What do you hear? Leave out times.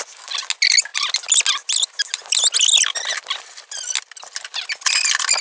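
Young coconut meat being scraped from the shell: irregular scratchy strokes with short squeaks, quick and uneven throughout.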